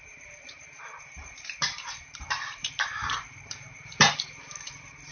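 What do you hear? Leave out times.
Shell of a boiled balut (duck egg) being peeled by hand: irregular small crackles and clicks of the shell breaking, with a few sharper clicks.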